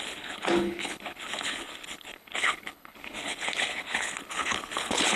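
Padded paper mailer being torn open and handled: a sharp tearing sound about half a second in, quieter rustling after it, then loud crinkling of the paper near the end.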